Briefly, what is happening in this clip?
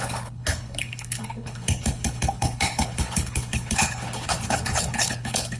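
A metal fork and spoon stirring and clinking against a glass measuring cup, with scattered taps and scrapes.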